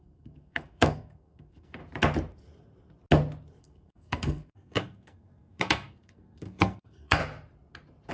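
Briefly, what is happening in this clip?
Kitchen knife chopping a chocolate bar on a bamboo cutting board.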